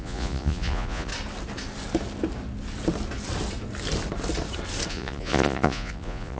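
Handling noise of glue-soaked cotton cloth being pressed and rubbed smooth against a painted ceiling, with scattered small rustles and knocks and a louder thump near the end.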